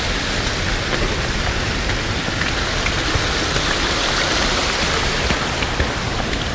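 Steady rain, with scattered small drop taps.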